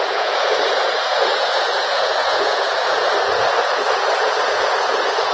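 Tall, thin waterfall showering onto rock, a steady, even rush of falling water heard close up.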